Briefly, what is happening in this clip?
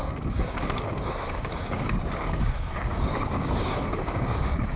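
Mountain bike riding down a dirt singletrack: tyres rolling over dirt and rock, with scattered clatters of the bike over bumps. Wind rumbles steadily on the helmet camera's microphone.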